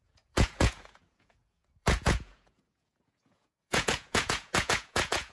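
Rapid 9mm gunfire: two quick pairs of shots about a second apart, then a fast string of about seven or eight shots near the end.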